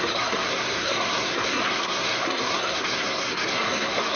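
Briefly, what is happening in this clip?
Steady rush of flowing stream water.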